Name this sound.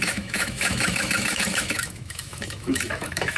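sewing machine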